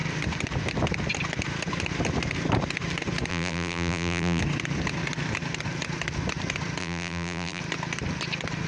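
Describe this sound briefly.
A harness horse trotting fast on a paved road, its hooves clip-clopping rapidly and continuously, with voices in the background.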